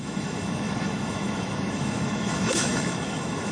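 A golf club striking the ball on a fairway approach shot: one sharp click about three seconds in, over steady outdoor background noise.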